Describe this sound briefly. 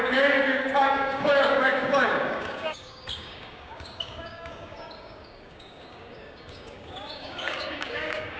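Basketball game sound in a large, echoing gym: spectators' and players' voices, with a basketball being dribbled.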